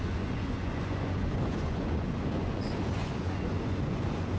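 Double-stack intermodal well cars of a BNSF freight train rolling past close by, a steady rumble of wheels on rail. A brief high-pitched squeal comes about three seconds in.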